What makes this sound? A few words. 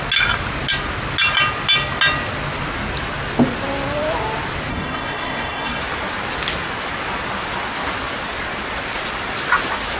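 knocks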